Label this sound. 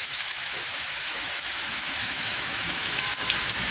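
rain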